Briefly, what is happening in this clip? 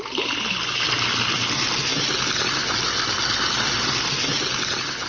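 A thin stream of water from a metal wall spout splashing steadily into a marble fountain basin.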